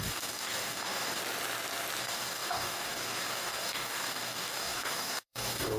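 Tempeh sticks sizzling steadily in hot coconut oil in a cast-iron skillet, with small scattered crackles. The sound cuts out for a moment near the end.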